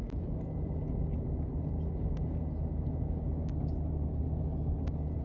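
Steady low rumble of a car driving along the road, heard from inside the cabin.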